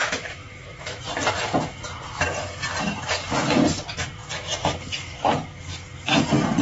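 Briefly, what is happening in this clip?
A Siamese cat rummaging in a wooden tea box: faint, irregular rustling of paper tea-bag sachets and light clicks and knocks against the box.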